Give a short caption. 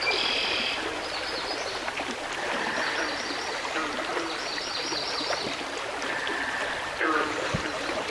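Woodland ambience: birds chirping again and again over a soft steady hiss.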